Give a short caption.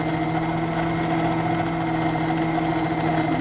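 Electric food processor motor running steadily, chopping eggs in its bowl.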